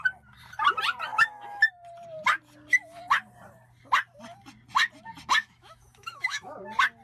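A litter of Pomeranian puppies yapping: short, high barks about two a second, overlapping at times, with a few falling whines in between.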